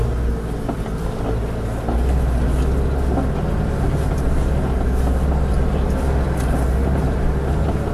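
Four-wheel-drive vehicle's engine pulling at low speed over a rough off-road track, heard from inside the cab, its low drone getting stronger about two seconds in. A few knocks and rattles from the vehicle on the rocks, loudest about four and a half and seven and a half seconds in.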